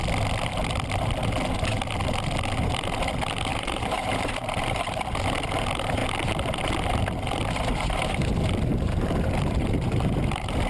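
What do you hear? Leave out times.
Mountain bike ridden over a rough, stony, wet dirt trail: a steady loud rumble of tyres on gravel and dirt with constant rattling from the bike, and wind on the microphone.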